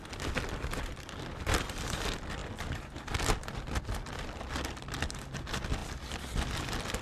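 Plastic shipping mailer bag crinkling and rustling in irregular crackles as it is cut open with scissors and pulled apart by hand, easing off near the end.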